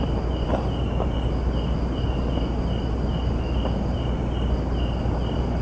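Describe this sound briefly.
Night insects.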